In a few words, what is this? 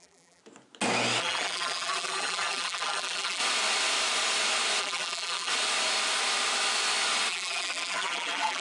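table saw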